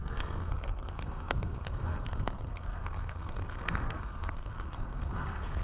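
Strong snowstorm wind buffeting the microphone as a heavy low rumble, with footsteps crunching through deep snow and scattered sharp clicks.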